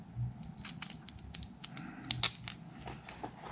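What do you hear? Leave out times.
Light, scattered metallic clicks and clinks of a socket and extension being handled and fitted.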